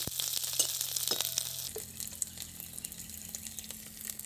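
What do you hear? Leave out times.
Sliced onions sizzling in hot oil in a steel wok, stirred with a flat metal spatula that ticks against the pan. The sizzle drops away and swells up again several times.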